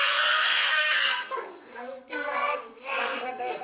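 A toddler screaming loudly for about a second and a half, then two shorter crying calls.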